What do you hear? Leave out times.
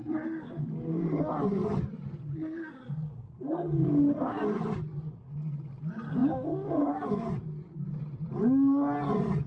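Male lion roaring at close range: a few long roars that rise and fall in pitch.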